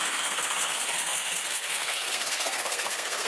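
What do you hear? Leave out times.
Steam locomotive 18 201 and its passenger coaches passing close by, a loud, steady rush of engine and rolling wheels with the coaches clattering over the rails.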